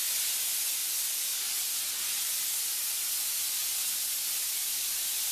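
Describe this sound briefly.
Steam hissing steadily from an Isle of Man Railway steam locomotive as the train moves off.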